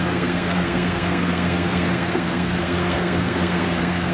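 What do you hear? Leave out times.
Steady mechanical hum at a street-food griddle.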